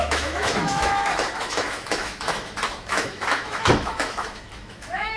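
The band's last chord rings out on electric guitar and bass and stops about half a second in. Then a small audience claps. Near the end comes a short run of high, rising-and-falling vocal calls.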